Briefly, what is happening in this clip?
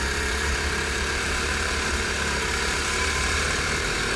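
Rental go-kart engine running on the track, heard onboard the kart, its pitch rising and falling as the driver comes on and off the throttle through the corners, with a heavy low rumble underneath.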